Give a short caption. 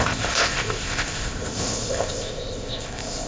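Handling noise from a handheld phone being carried and turned.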